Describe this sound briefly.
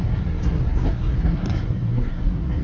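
Cabin noise of a Boeing 777-200ER over the wing during landing: a steady roar of airflow and the Rolls-Royce Trent engines, with a faint high whine.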